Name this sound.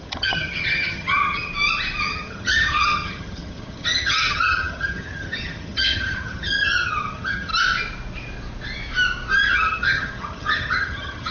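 puppy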